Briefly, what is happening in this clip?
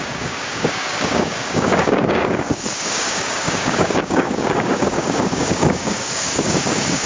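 Storm-force wind rushing through dense shrubs and trees, leaves thrashing, with gusts buffeting the microphone.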